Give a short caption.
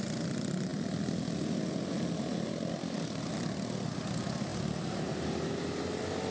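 A pack of Briggs Raptor small-engine go-karts racing on a dirt oval, several engines running together in a steady din. Engine pitch rises and falls as karts brake and accelerate through the turns.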